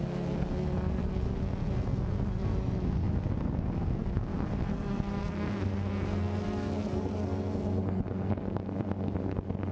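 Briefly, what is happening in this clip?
DJI Phantom 2 quadcopter's electric motors and propellers buzzing steadily in flight, heard from the GoPro mounted on it, with wind on the microphone.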